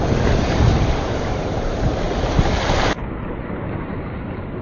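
Ocean surf washing, with wind rumbling on the microphone. About three seconds in, the sound drops abruptly to a quieter, duller rush.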